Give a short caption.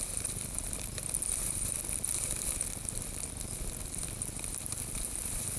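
Wind on the microphone with a steady high hiss and fine crackling ticks of blown snow grains striking a camera set in the snow, over a low rumble.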